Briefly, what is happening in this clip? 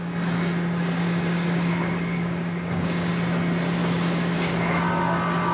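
Mazak Integrex I-150 mill-turn CNC machine turning a bar with a lathe tool, cutting dry without coolant.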